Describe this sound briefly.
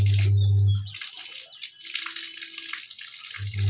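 Hose water pouring and splashing into a plastic bucket as a golden retriever bites and laps at the stream.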